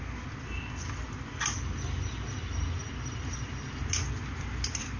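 Hands rubbing wet spice marinade into fish pieces in a steel pan, a soft squishing, with a few sharp light clicks over a steady low hum.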